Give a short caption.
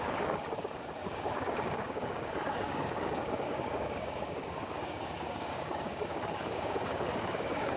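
Yamaha XT660's single-cylinder engine running steadily as the motorcycle rides slowly along a dirt road.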